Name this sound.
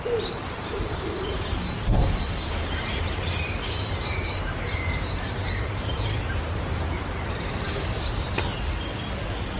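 bird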